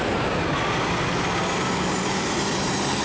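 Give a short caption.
Heavy diesel tractor-trailers and tankers driving past close by, one after another, in a loud, steady din of engines and tyres on the road.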